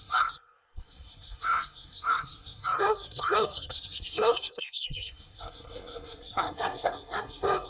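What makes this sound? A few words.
dog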